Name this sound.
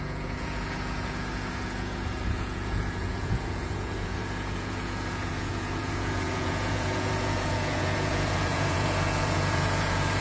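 car engine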